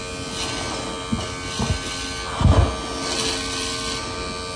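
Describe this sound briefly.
Cordless dog clipper with a narrow trimming head running, a faint steady buzz, as it shaves fur on a dog's paw. There are a few soft low bumps from handling.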